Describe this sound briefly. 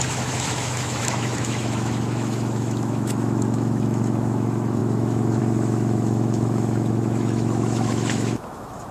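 A steady engine hum over splashing water and wind noise on the microphone. The hum steps in pitch a few times and grows louder and fuller.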